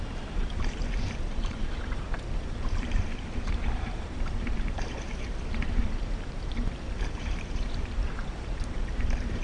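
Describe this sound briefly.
Canoe being paddled.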